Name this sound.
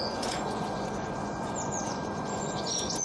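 songbird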